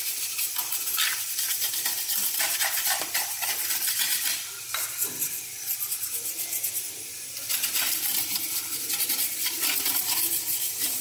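Brush scrubbing a baking soda and vinegar paste onto the plastic body of a Prestige mixer grinder, in quick irregular scratchy strokes that pause for a few seconds midway.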